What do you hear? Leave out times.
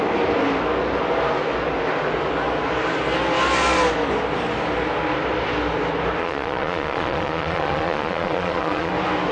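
Pack of dirt-track modified race cars' V8 engines running at racing speed, a continuous drone of several engines at once.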